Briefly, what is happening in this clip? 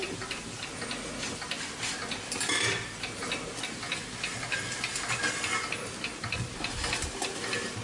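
Antique German mantel clock movement ticking steadily. A few sharp knocks of the brass pieces being handled sound over it.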